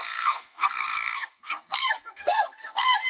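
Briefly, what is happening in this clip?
Chimpanzee calling.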